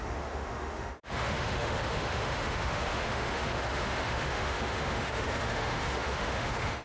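Creek water rushing over a shallow rocky riffle: a steady, even rush that starts sharply about a second in and cuts off just before the end. Before it there is a shorter stretch of softer outdoor noise with a low rumble.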